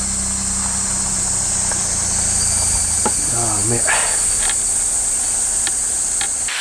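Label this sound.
sizzling steak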